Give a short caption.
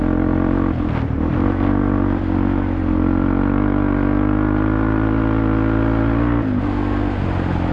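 Off-road vehicle engine running steadily under way, its note rising and falling with the throttle and dipping briefly several times.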